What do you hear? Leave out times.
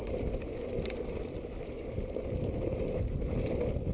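Mountain bike descending a rocky dirt trail: a steady rumble of tyres on dirt and air rushing past.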